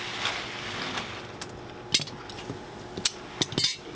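Steady hum of an electric fan and workshop machinery, broken by a few sharp knocks: one about two seconds in and a quick run of them near the end.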